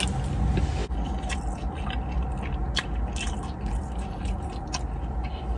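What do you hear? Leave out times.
Close-up chewing of a mouthful of double cheeseburger, with scattered small wet clicks and soft crunches, over a steady low hum.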